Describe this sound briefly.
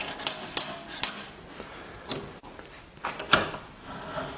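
Sharp metal clicks and clinks from a Woodland Mills bandsaw blade tooth setter as a bandsaw blade's teeth are pressed into its anvil to set them.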